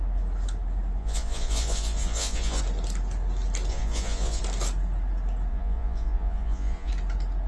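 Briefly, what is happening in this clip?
Trading card packs and cards being handled.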